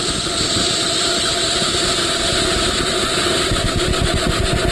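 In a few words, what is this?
rocket motor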